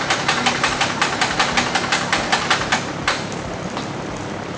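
Cessna 310's piston aircraft engine running, its exhaust beating in an even rapid pulse of about seven knocks a second, easing briefly past the middle before picking back up.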